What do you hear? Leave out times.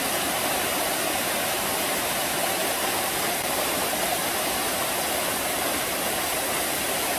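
Mountain stream rushing over boulders in small cascades: a steady, loud rush of falling water.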